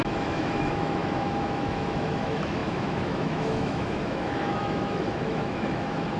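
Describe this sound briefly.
Jet engines of a Boeing 737 on the runway running steadily.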